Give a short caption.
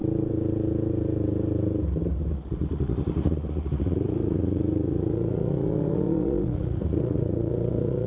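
Yamaha MT-25's 250 cc parallel-twin engine through an R9 H2 full-system aftermarket exhaust, riding: the revs climb and fall over and over as the bike pulls away and shifts up, with the pitch dropping sharply at each gear change.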